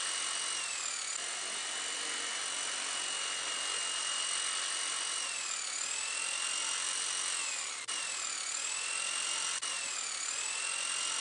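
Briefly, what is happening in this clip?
Small electric motor of a popsicle-stick toy airplane spinning its propeller.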